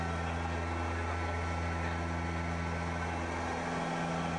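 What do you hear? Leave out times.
Antonov An-24's twin turboprop engines and propellers droning steadily in cruise, heard from inside the cockpit.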